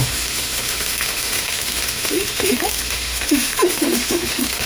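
Rotini pasta and spinach sizzling in a hot skillet while being stirred with a wooden spoon, with a few sharp clicks of the spoon against the pan.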